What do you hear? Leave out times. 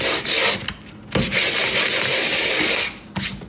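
Hand sanding of a painted countertop with sandpaper on a small sanding block.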